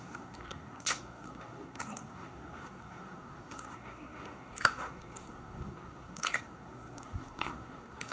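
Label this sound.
eating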